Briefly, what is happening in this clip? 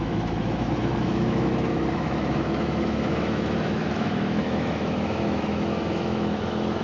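TKS tankette's engine running steadily.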